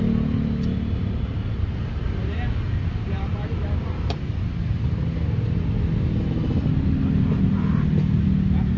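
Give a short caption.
Road traffic running past, engine hum rising and fading in several swells as cars and motorcycles go by, under a murmur of voices. A few sharp clicks stand out.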